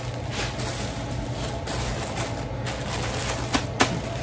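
Clothing and plastic packaging being handled, in scattered light rustles and clicks over a steady low hum.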